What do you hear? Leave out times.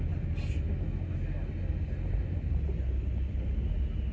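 Rear-mounted engine of a 2013 IC Bus RE school bus running while the bus drives, a steady low rumble with road noise.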